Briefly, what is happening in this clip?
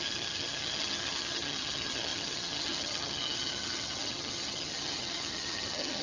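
Steady hum of Taipei Metro trains standing at an underground station platform, with a few faint high tones held over the din.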